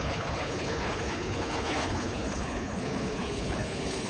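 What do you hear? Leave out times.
Airbus A330 airliner on final approach with its gear down, passing low overhead.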